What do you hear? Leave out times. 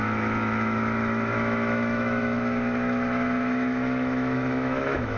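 Vintage racing motorcycle engine heard close up from the bike itself, running hard at racing speed.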